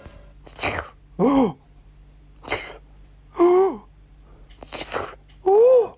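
A run of sharp, sneeze-like bursts, about four, alternating with three short calls that rise and fall in pitch.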